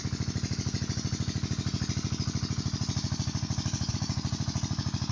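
Small engine running at a steady speed with a fast, even beat.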